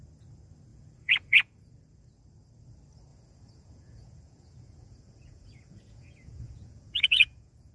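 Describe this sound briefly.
Red-whiskered bulbuls at the nest chirping.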